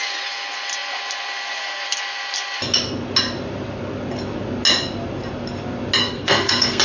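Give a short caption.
A spoon clinks and scrapes against a glass bowl as garlic-herb butter is scooped onto baguette slices.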